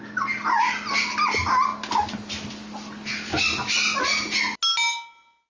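Toy poodles whining and whimpering in many short, high-pitched, wavering cries. About four and a half seconds in, a bright chime rings once and fades, and then all goes silent.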